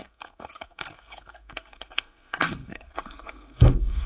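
Large oracle cards being handled: faint clicks and light rustles as the cards are moved and laid down, then one sharp, loud knock near the end.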